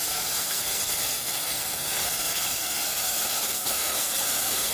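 Hypertherm Powermax 85 plasma cutter cutting steel plate: a steady, even hiss of the air-plasma arc.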